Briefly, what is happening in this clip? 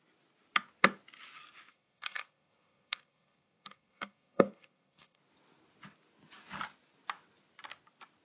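Plastic Plarail toy track pieces being handled.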